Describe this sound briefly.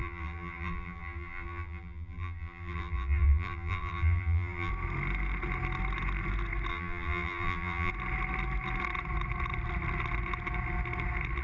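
ATV engine running as the quad is ridden, its pitch drifting up and down with the throttle.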